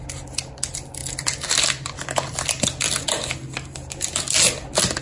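Foil Pokémon trading-card booster pack wrapper crinkling and tearing as it is ripped open by hand. The crackles come irregularly, with the loudest burst near the end.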